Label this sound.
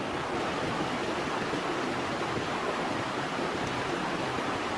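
stream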